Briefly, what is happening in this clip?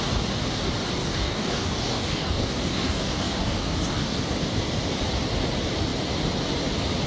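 Loud, steady rush of a river in flood: fast, muddy floodwater churning over rocks.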